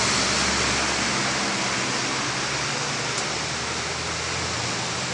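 Steady rushing hiss of floodwater flowing over a waterlogged street. A low vehicle hum fades just after the start and returns near the end.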